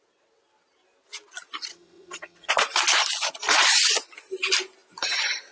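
Picture-book page being turned and handled: paper rustling and brushing in short bursts, starting about one and a half seconds in and loudest around three to four seconds in.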